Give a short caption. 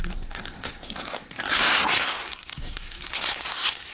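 Foil wrapper of a Bowman Draft Super Jumbo baseball card pack crinkling and tearing as it is pulled open by hand. The rustles are irregular.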